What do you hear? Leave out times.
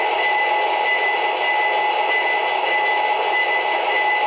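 O-gauge model trains running.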